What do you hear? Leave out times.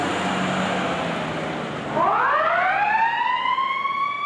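Fire ladder truck's engine running as it pulls away.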